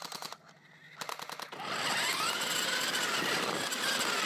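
Battery-powered airsoft machine gun mounted on an RC car firing two short rapid bursts of clicks. It is followed by the toy car's electric drive motor whining, rising and then falling in pitch, with tyre noise as the car drives across asphalt.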